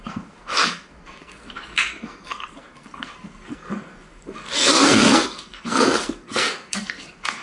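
Close-up eating sounds: small clicks and sucking noises while picking at a shellfish, then seafood noodles slurped from the bowl, the longest and loudest slurp about four and a half seconds in, followed by two shorter ones.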